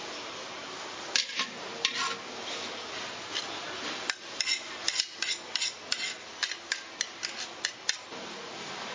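Metal cooking utensil clanking against a pan while pad thai noodles are stir-fried: two single knocks, then a quick run of about a dozen sharp clanks over a few seconds, over steady background noise.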